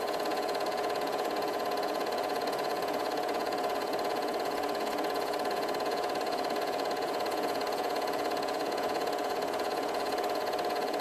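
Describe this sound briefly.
Steady whir of an 8mm film projector running, an even mechanical hum with a few fixed tones that never changes.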